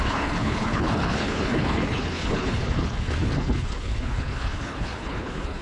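Wind rumbling on the microphone over the noise of passing street traffic, easing off toward the end.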